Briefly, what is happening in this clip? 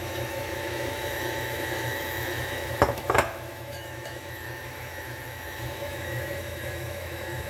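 KitchenAid stand mixer's motor running steadily with a constant whine as it mixes flour in its steel bowl.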